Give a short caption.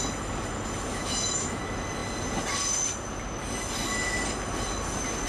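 Train wheels squealing against the rails as a train runs through the station: several high, steady squeals that come and go over the rumble of the train.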